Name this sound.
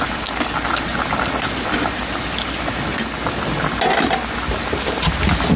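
rain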